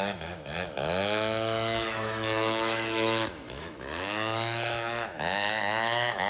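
Radio-controlled aerobatic model airplane's engine and propeller running, the pitch sliding down and back up several times as it is throttled back and opened up during manoeuvres, with brief dips in level.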